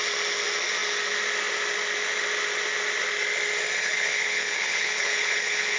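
A small hand blender's motor runs steadily on its mini chopper bowl, blending parsley and walnut pesto with oil. It is loud, with one constant pitch that does not change.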